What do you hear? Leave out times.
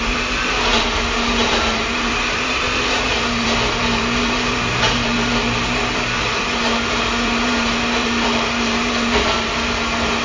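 Countertop blender running steadily with its motor humming, pureeing a thick, creamy sauce in its jar.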